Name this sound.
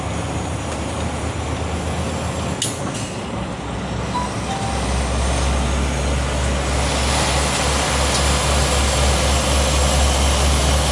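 truck engine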